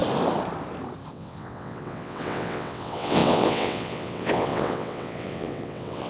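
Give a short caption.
Small waves breaking and washing up a sandy shore.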